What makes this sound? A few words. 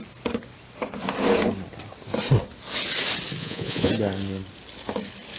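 plastic bag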